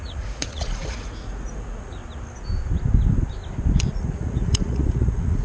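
Wind buffeting the microphone in low, uneven gusts from about three seconds in, with faint bird chirps and a few sharp clicks.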